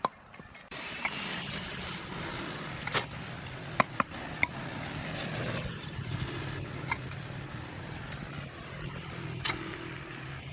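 Irregular sharp taps of a mallet seating concrete hexagonal pavers into sand, about ten spread across the stretch. Under them a steady low engine-like rumble starts abruptly about half a second in and runs on.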